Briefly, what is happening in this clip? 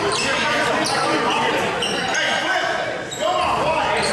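Basketball bouncing on a hardwood gym floor, repeated sharp impacts throughout, amid voices of players and spectators, all echoing in a large gymnasium.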